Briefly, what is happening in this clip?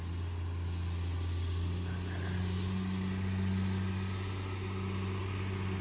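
Engine running steadily with a low drone.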